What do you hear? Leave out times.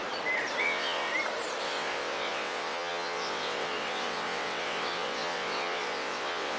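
Shallow river flowing and rippling steadily over stones and driftwood.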